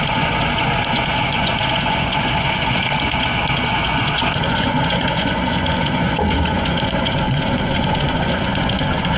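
Underwater ambience picked up by a submerged camera: a steady hiss and low rumble with many scattered faint crackling clicks, and a brief low thump about six seconds in.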